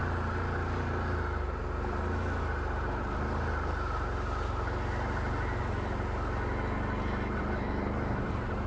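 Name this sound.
ATV engine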